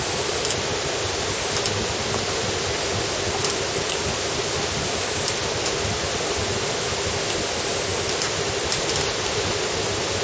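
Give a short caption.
A Japanese wind bell (furin) rung by its clapper at irregular moments, about ten strikes in all, some single and some in quick runs of two to four.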